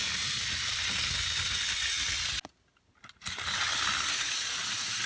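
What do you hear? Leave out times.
Battery-powered TOMY Trackmaster toy train motors and gears whirring steadily as the engines run along plastic track.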